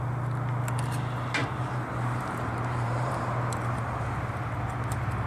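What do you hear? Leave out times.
A steady low hum runs underneath throughout. Over it come a few scrapes and sharp clicks as a boning knife cuts meat away from a snapping turtle's ribs and backbone.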